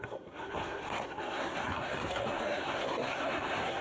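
Hands digging through loose packing peanuts in a shipping box: a dense, continuous rustling crackle of the light pieces shifting and tumbling, louder from about a second in.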